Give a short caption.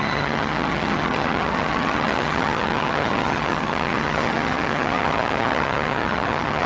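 Steady road traffic noise from a busy multi-lane road: a continuous wash of passing cars and motor scooters.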